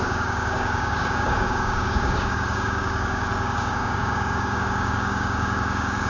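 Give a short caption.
Small airbrush compressor running with a steady hum.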